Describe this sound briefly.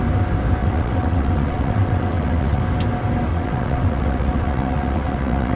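Steady in-flight flight-deck noise of a Bombardier Challenger 350 business jet: the rush of air over the airframe and the hum of its twin Honeywell HTF7350 turbofans, with a few steady low hums.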